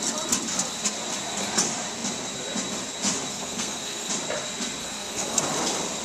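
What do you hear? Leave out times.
Winery grape-reception machinery (conveyor and destemmer) running with a steady high whine and continual rattling clicks.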